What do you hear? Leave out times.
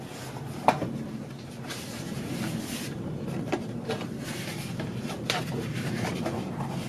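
Stiff hot-pressed watercolour-paper pages of a hand-bound journal being turned and handled: paper swishes and rustles with a few sharp taps.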